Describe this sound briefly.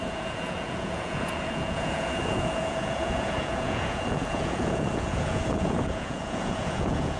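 Boeing 737 MAX 9 jet on final approach and touching down.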